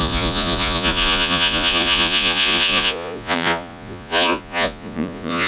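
Hand-filing a small metal part, the catch lever of a tooless pistol guide rod, clamped in a bench vise: rapid, even rasping strokes that stop about three seconds in. A few short, separate scuffing noises follow.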